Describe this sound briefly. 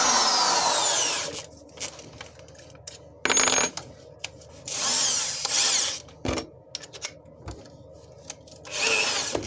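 Electric drill boring a hole through a thick wooden plank, its motor pitch rising and falling as the bit bites and is eased off. There are a few short runs.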